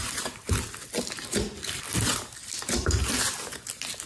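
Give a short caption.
Hands squeezing and kneading a large mass of glossy slime: a dense, irregular run of sticky crackles, clicks and squelches as air pockets pop and the slime pulls apart.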